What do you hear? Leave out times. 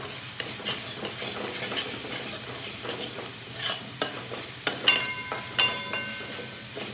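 Metal spatula stirring and scraping ground onion-tomato masala paste in a steel pan, the paste sizzling in oil over medium heat as it fries down toward the point where the oil starts to separate. Frequent scrapes and clinks.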